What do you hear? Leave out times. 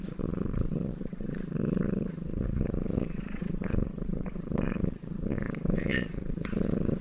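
Ginger Maine Coon cat purring steadily and continuously, with small clicks and rustles as it licks a finger and grooms itself.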